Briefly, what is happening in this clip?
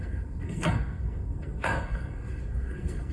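Three short, sharp knocks.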